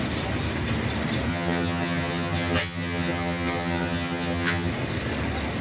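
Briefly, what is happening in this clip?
Threshing machinery running steadily with a dense, even rumble, with a few sharp clicks.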